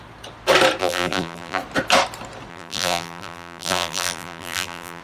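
Hard plastic clicking and knocking as blender jars and lids are handled and seated on their bases: about ten short clacks, with a quick cluster about a second in.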